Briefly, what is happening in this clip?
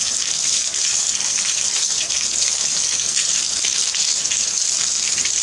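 Steady rain falling: an even, dense hiss of drops that neither builds nor eases.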